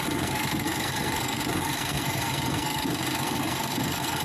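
Electric falafel mixer running steadily, its beater spinning through a metal pot of falafel paste: a continuous motor hum and whir.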